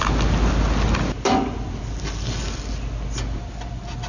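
A bite into a cookie and a few faint, sharp clicks in a quiet room, the loudest about one and a half seconds in, followed by a faint steady hum.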